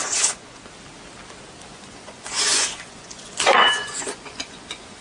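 Biting into a piece of grilled steak close to the microphone: a short rough tearing sound at the start and another a little before two and a half seconds in, with quiet chewing between. A single sharp click with a brief ring comes about three and a half seconds in.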